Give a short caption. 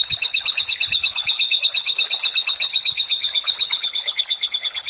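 Songbird tutor recording of sharp, rapid rattling trills ('tembakan' calls).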